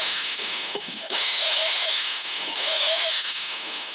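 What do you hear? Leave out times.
Biscuit jointer (plate joiner) switched on and plunged into the hardwood chair pieces, run after run: each starts suddenly with a high motor whine and dies away as the motor winds down. Knocks and clicks of the wood being handled come between the runs.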